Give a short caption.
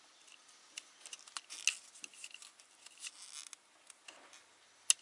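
Small screwdriver prying at the metal C-clip on a car blower fan's motor shaft: light, scattered metallic clicks and scrapes.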